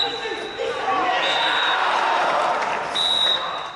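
Football referee's whistle blown in three blasts, each a little longer than the one before, the signal for the end of the match, over players' shouts and crowd noise.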